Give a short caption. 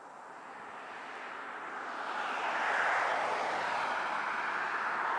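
Road traffic passing on a highway.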